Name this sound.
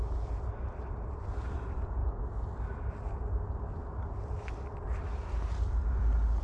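wind noise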